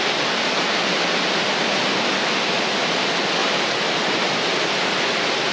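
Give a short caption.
Steady rush of a large waterfall close by, a loud, even wash of falling water.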